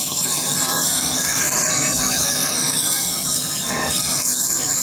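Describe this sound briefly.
Handheld gas torch flame burning with a steady hiss, heating the edge of a curved hatchet blade to red heat to harden it before quenching.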